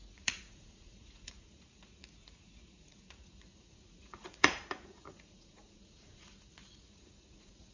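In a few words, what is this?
frying egg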